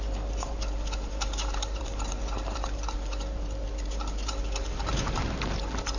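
Glass stirring rod lightly ticking and clinking against the side of a container while stirring a suspension of flour in sugar water before filtering, over a faint steady hum.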